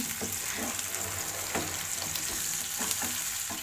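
Marinated Indian mackerel sizzling in shallow oil in a nonstick frying pan, with several short scrapes and taps of a metal spatula as the fish pieces are lifted and turned over.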